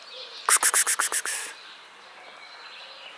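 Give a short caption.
Outdoor ambience with faint bird chirps scattered throughout.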